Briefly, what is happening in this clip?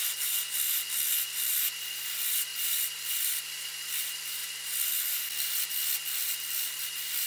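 Small wood lathe running with a steady motor whine while a turning chisel scrapes and cuts a spinning wooden handle blank.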